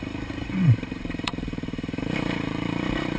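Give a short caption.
Dirt bike engine running as the bike is ridden over rough trail, with several hard knocks as it hits bumps.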